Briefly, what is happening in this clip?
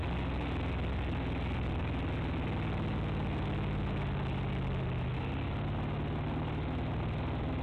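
Sandrail engine running hard as the buggy drives over sand dunes.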